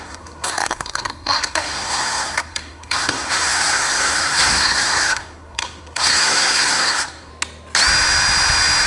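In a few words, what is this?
drill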